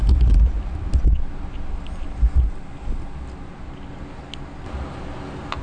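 A loud, uneven low rumble, heaviest in the first second and a half and briefly again a little later, with a few faint clicks.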